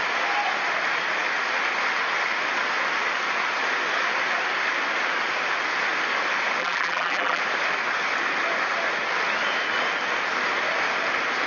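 Sustained applause from a large chamber full of lawmakers giving a standing ovation, an even clapping that holds steady throughout.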